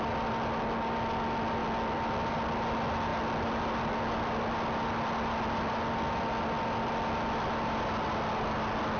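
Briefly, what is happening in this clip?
ParkZone F-27C Stryker foam flying wing's electric motor and pusher propeller running at a steady pitch, heard from the onboard camera as a loud, constant hum under an even rush of air noise.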